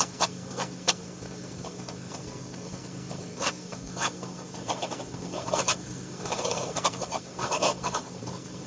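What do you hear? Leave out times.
An FPR Himalaya v2 ultra-flex-nib fountain pen scratching across sketchbook paper in short strokes, with quick runs of rapid back-and-forth hatching strokes.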